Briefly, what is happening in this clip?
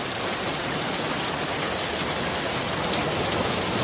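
Steady, even sound of rain, used as the masking track of a subliminal audio that hides affirmations beneath it.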